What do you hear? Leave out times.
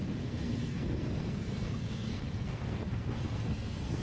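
Heavy wind rushing over the microphone of a Honda CBR250R ridden at speed, with the motorcycle's engine running steadily underneath.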